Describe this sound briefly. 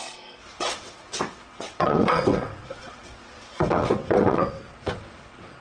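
Ryobi miter saw running through a cut in a 2x4.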